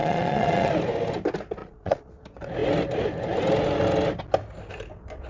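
Singer Facilita Pro 4411 domestic sewing machine running a straight stitch, in two spells of about a second and a half each with a short pause between, then stopping with a few light clicks.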